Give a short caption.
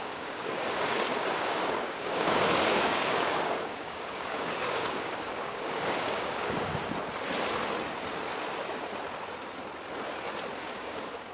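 Sea waves washing in.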